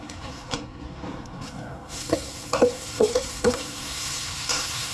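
Shredded cabbage tipped into hot oil in a wok starts sizzling about two seconds in. Several sharp, ringing metal knocks follow as a metal spatula scrapes the cabbage out of a stainless steel bowl, then the frying hiss carries on steadily.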